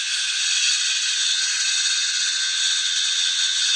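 Hurricane ball toy (two balls glued together) spinning fast on a glass mirror, making a steady high-pitched whir.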